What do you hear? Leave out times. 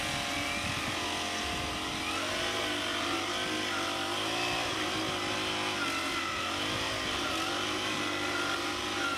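Small engine of a backpack brush cutter converted into a rotary paddy weeder, running steadily under load, its pitch rising and falling as it works through the weeds between rice rows.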